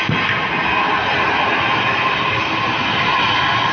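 Jet engines of a GoAir Airbus A320-family airliner running on the runway at a distance, a steady rushing noise. A single sharp click about a third of a second in.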